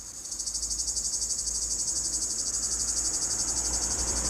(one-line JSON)
{"title": "Rte d'Aix, Chindrieux, France - cigale", "date": "2022-08-12 12:20:00", "description": "Cigale dans un pommier au sommet de la côte de groisin, il fait 32° circulation sur la RD991, quelques voix de la plage de Chatillon au loin. Zoomh4npro niveau préampli 100.", "latitude": "45.80", "longitude": "5.86", "altitude": "275", "timezone": "Europe/Paris"}